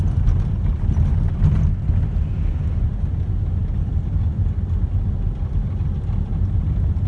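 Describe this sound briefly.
Steady low rumble of a moving vehicle's road and engine noise, heard from inside.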